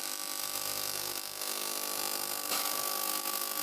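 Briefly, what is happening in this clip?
Ultrasonic cleaner running with a fuel injector in its water bath, lid open: a steady hum of several even tones with a faint hiss above.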